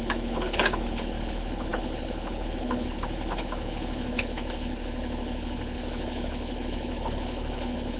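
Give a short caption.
An engine running steadily at an even speed, with a few short clanks.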